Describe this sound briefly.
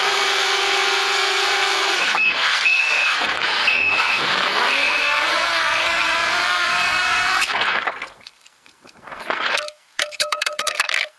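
Bee180 mini FPV quadcopter's brushless motors and propellers whining steadily, as heard through its onboard camera, with the pitch dipping and wavering as the throttle changes.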